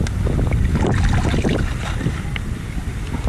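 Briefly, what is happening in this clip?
Shallow floodwater splashing in short, irregular bursts over a steady low rumble of wind on the microphone.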